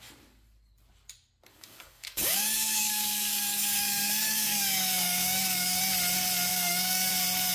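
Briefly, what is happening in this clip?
A few knocks and handling clatter.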